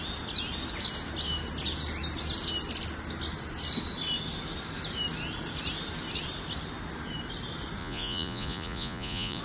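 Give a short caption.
Many small garden songbirds singing and calling at once: a dense chorus of high chirps, trills and whistles that never stops. A steady low rumble of background noise lies underneath.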